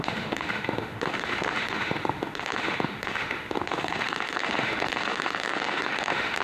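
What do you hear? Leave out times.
A 225-shot consumer fireworks cake firing in rapid succession.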